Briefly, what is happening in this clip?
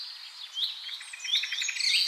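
Recorded birdsong used as a background track: many overlapping high chirps and trills from several small birds.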